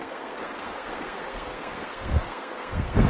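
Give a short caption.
Shallow river riffle rushing steadily over gravel.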